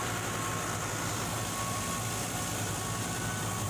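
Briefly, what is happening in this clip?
Fiat 640 tractor's four-cylinder diesel engine working steadily under load, driving a wheat thresher through its PTO. The engine's drone runs together with the thresher, and a high whine above them wavers slightly up and down.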